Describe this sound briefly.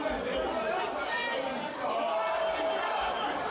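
Spectators' chatter: several voices talking at once and overlapping, with no single voice standing out.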